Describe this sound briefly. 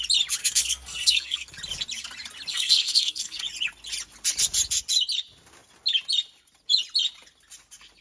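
Flock of budgerigars chattering and chirping, a busy run of short, high calls.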